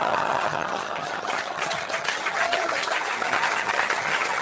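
Audience applauding: dense, steady clapping after a punchline.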